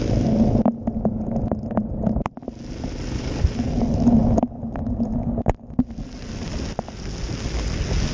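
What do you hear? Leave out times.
Honda Dash 125's two-stroke single-cylinder engine running steadily while riding in heavy rain.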